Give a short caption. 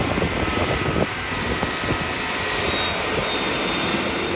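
Large Volvo crawler excavator at work.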